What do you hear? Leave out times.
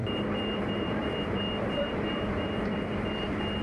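Jump plane's engines droning steadily inside the cabin.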